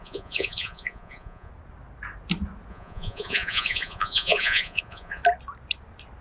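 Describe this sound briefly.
Potatoes lifted out of a bowl of water and set down on a wooden cutting board: water dripping and splashing in short bursts, with soft knocks of the potatoes on the wood.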